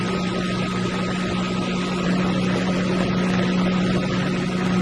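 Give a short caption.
Steady electric machine hum from a Mayfran ConSep 2000 chip conveyor running.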